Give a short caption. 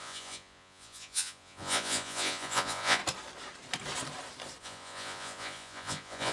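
A fabric tactical backpack being handled: rustling, scraping and small clicks as items are tucked into a pocket and the bag is turned over.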